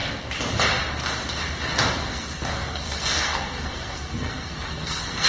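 Papers being handled and shuffled on a table: brief rustles come every second or so, with a short voice-like sound right at the start.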